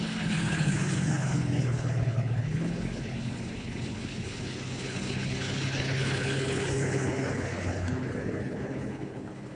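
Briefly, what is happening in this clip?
Two snowmobiles running up the trail and passing one after the other.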